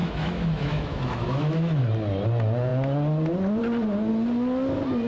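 Rally car engine working hard through a corner: the revs waver and fall about halfway through, then climb steadily as the car accelerates out.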